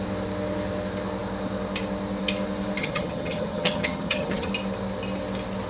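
Steady background hum with a scatter of faint metallic clinks and rattles from about two seconds in: jumper-style battery cables and their clamps being handled.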